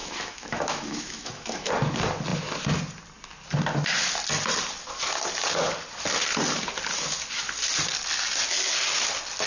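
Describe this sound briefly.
Hard plastic food containers handled and set down on a wooden table.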